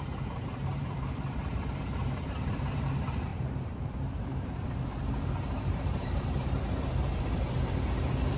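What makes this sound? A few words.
diesel locomotive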